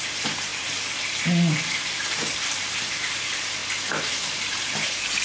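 Kitchen knife chopping fresh parsley on a wooden cutting board: a few light taps over a steady hiss.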